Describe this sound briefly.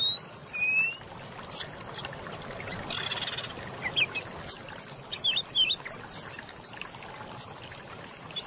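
Several wild birds singing over a steady rush of flowing water.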